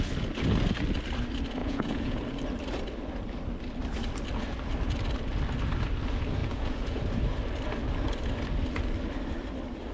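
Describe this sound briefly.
Mountain bike rolling down a dirt singletrack.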